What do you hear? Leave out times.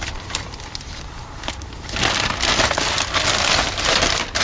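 Clear plastic zipper bag crinkling as gloved hands work it open and pull the contents out.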